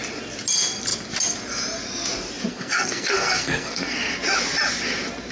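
A man coughing, gasping and making harsh, breathy vocal noises in a string of short bursts as his mouth burns from hot peppers he has just eaten.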